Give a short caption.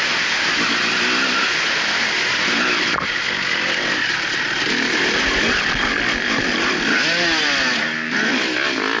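Suzuki RM250 two-stroke dirt bike engine being ridden hard, its pitch rising and falling again and again as it revs up and drops back through the gears.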